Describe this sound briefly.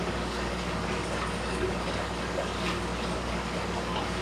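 Aquarium water running and bubbling steadily, with scattered small pops and drips over a low steady hum: the running filtration of a fish room.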